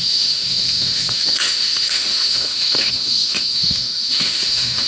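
Steady high-pitched drone of insects in the bush, holding one pitch throughout, with scattered light clicks and crackles over it.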